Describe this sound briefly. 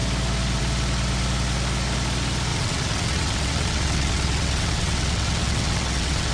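UL Power UL520iS six-cylinder, air-cooled, fuel-injected engine running steadily at about 1,100 to 1,200 rpm just after starting. It is still cold and warming up.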